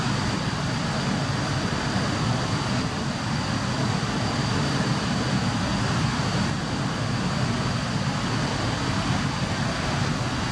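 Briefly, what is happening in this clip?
Steady noise of an E5 series Shinkansen standing at the platform, its onboard equipment running with a low hum and a high whine.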